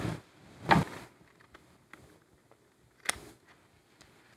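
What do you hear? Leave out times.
Masking tape being cut with small scissors and handled on a journal page: a few separate sharp snips and clicks.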